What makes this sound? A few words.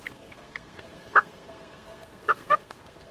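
rooster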